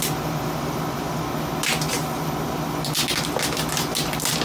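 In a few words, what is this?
plastic film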